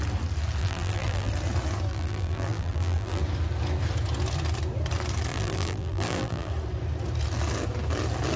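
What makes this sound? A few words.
car engine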